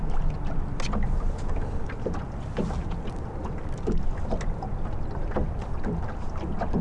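Water lapping and slapping against the hull of a small fishing boat in a string of irregular little knocks and splashes, over a steady low rumble.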